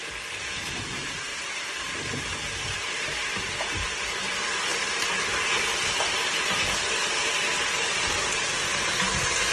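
Beef cubes sizzling as they brown in hot fat in an enamelled cast-iron Dutch oven, stirred with a wooden spoon. The sizzle is steady and grows louder toward the end.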